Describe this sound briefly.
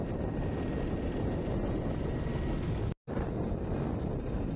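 Wind buffeting the microphone on a moving motorcycle: a loud, steady rush of air and road noise.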